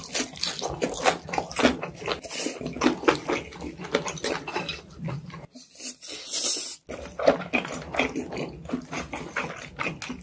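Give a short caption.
Close-miked eating sounds: black bean noodles being slurped and chewed, with crunching bites of fried chicken, a steady run of wet mouth clicks and smacks.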